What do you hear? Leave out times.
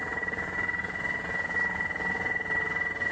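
Tracked borehole drilling rig running while it drills a deep heat pump borehole.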